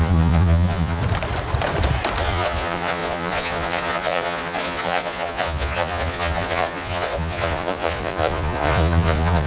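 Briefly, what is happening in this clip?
Hooves of pairs of Shire horses clip-clopping on hard ground as they walk past pulling drays, with onlookers' voices in the background.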